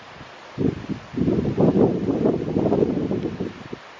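Wind buffeting the microphone in irregular low gusts: a short gust just under a second in, then a long, strong one until shortly before the end.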